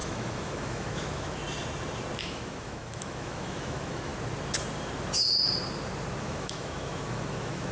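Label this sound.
bird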